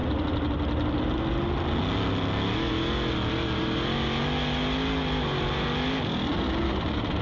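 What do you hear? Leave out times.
A 410 sprint car's V8 engine, heard from the cockpit at racing speed. Its pitch rises and falls over and over as the driver lifts and gets back on the throttle through the turns.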